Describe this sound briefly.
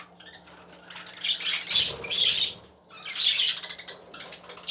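A flock of budgerigars chattering and squawking in irregular bouts, with fluttering wingbeats as birds flap between perches.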